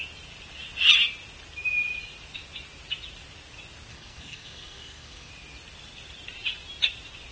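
Short scattered calls and sharp clicks from a flock of feeder birds, European starlings among them, over a steady high-pitched background buzz. The loudest is a burst about half a second in, followed by a brief whistle, with a few more quick clicks near the end.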